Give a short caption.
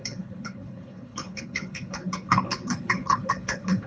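Eggs being beaten with a fork in a bowl.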